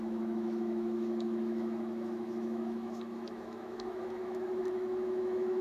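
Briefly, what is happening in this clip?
A steady low hum.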